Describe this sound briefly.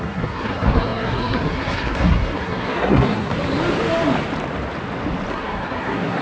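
Ocean waves and surf washing steadily, with wind buffeting the microphone.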